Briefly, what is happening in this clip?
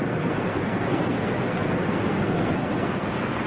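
Steady, unbroken noise of many balloon inflator fans running together as hot air balloon envelopes are cold-inflated inside a vast hangar.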